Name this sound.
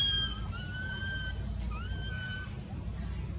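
macaque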